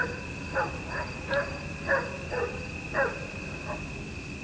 the dogs of a nearby farm went crazy about something, some from the village responded
(Sony PCM D50, Primo EM172)